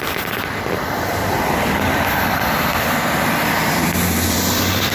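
Cars passing on the road close by: tyre and engine noise that swells and holds through the middle and later part. There is a quick run of small clicks in the first second.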